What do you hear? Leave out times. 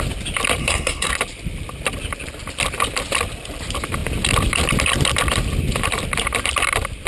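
Mountain bike riding fast down a rough dirt and rock downhill trail.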